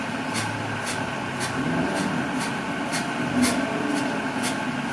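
Kapalbhati (breath of fire) breathing: short, forceful exhalations through the nose, about two a second in a steady rhythm, faint.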